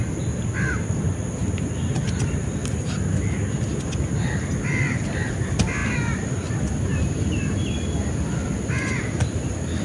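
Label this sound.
crow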